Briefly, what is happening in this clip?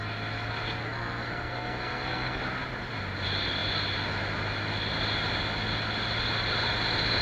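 Honda Grom's small single-cylinder engine accelerating hard through the gears.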